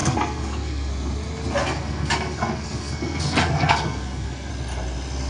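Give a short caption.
Wheeled hydraulic excavator's diesel engine running steadily under load as its bucket digs and scrapes rubble and earth, with repeated clanks and bangs of metal on debris.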